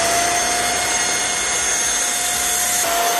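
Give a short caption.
Greenote GSC60 cordless stick vacuum running with its motorized bed brush head on a duvet: a steady motor whine with a thin high whistle.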